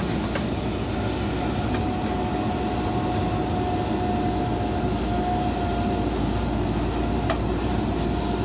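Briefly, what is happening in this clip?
JCB backhoe loader running steadily under load while its backhoe digs soil, with a steady whine that comes and goes and a few sharp knocks scattered through.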